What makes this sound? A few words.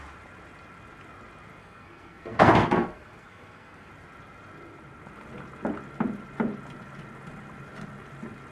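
frying pan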